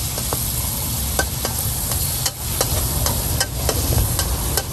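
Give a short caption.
Seafood pad kra pow being stir-fried in a wok: a metal spatula clicks and scrapes against the pan over a low rumble.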